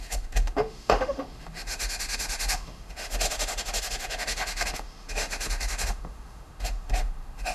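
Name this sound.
paintbrush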